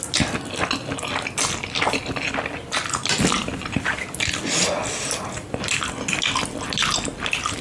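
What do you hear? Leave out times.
Close-up mouth sounds of eating spicy instant noodles: wet chewing and slurping, with many short, sticky clicks and smacks coming irregularly.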